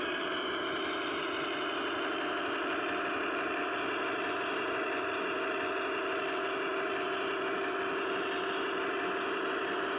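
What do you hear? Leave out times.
HO scale Broadway Limited Imports GE AC6000CW model diesels playing their recorded sixteen-cylinder turbo-diesel engine sound through onboard Paragon 2 speakers.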